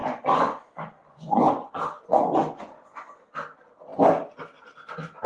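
Dog barking: about a dozen short, loud barks at uneven intervals.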